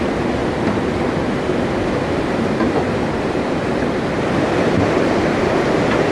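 Steady rush of river water, with a few faint ticks.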